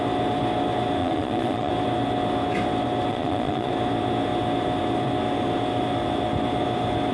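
Steady room hum and hiss with a constant high whine, like a small appliance motor running, unchanging throughout; a faint tick about two and a half seconds in.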